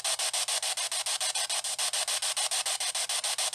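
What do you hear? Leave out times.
Radio static from a spirit box, played through a small handheld speaker, chopped into rapid, even pulses as it sweeps through stations.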